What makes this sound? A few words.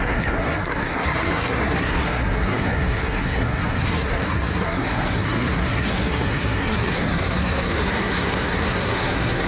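wind noise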